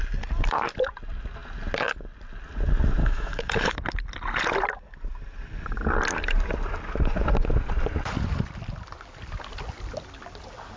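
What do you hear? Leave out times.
Water gurgling and sloshing as picked up by an underwater camera, with many short knocks and splashes.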